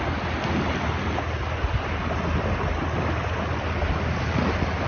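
Small waves washing in along the shore, a steady hiss of water with no distinct splashes.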